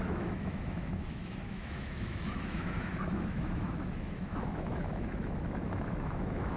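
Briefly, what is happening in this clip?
Airflow rushing over the microphone of a camera mounted on a hang glider's wing in flight: loud, steady wind noise.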